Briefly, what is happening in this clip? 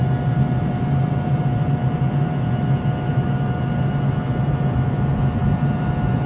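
NJ Transit ALP-46 electric locomotive standing at idle: a steady low hum with a constant whine above it.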